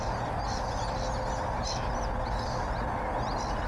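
Outdoor ambience: birds chirping now and then over a steady background rush.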